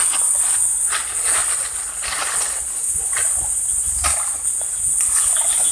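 A steady high-pitched insect chorus, with rustling of grass and weeds and footsteps as someone moves through dense undergrowth, and a sharp click about five and a half seconds in.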